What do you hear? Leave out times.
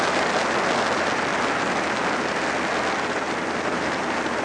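Wind rushing over the microphone of a Suzuki SV650 motorcycle under way at a steady speed, with the bike's V-twin engine running underneath.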